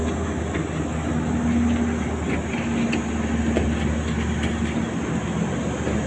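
Steady engine drone with a low rumble and a humming pitch that holds for several seconds, mixed with wind noise.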